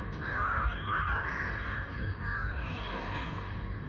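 A crow cawing, three or four caws in the first three seconds.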